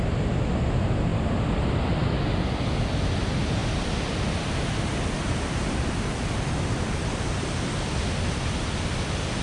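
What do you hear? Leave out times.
Steady roar of a waterfall in flood, muddy water pouring over rocks and rushing past below.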